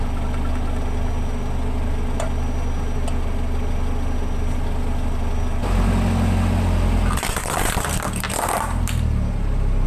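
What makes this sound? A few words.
crushed plastic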